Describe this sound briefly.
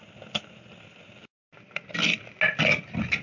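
Kitchen cooking sounds across several short cut-together clips: water sloshing and dripping in a pot, and a spoon knocking and scraping against the pot in irregular clatter while the food is stirred.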